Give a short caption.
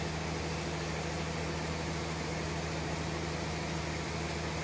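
Large band sawmill running through a trembesi log, a steady motor hum under a high hiss from the blade.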